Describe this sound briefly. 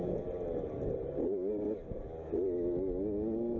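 Small motocross bike engine revving, its pitch rising and falling with the throttle.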